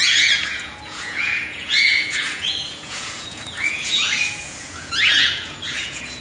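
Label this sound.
cockatiel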